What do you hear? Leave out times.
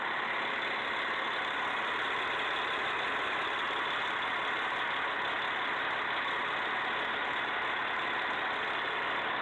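Caterpillar 3176 inline-six diesel in a Ford L9000 truck idling steadily, heard up close at the open engine bay.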